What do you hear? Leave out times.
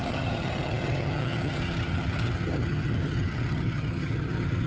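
Diesel engines of a Mahindra Arjun 605 DI tractor pulling a loaded earth trolley and of a tracked excavator, running steadily.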